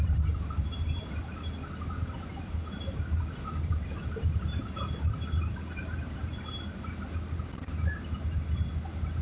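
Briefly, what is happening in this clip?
Inside a moving city bus: a steady low rumble of engine and road, with faint high-pitched squeals that come and go.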